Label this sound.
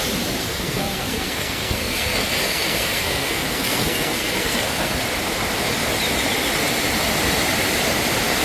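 wind and surf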